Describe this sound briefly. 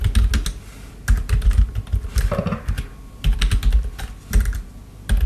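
Typing on a computer keyboard: bursts of quick key clicks with short pauses between them.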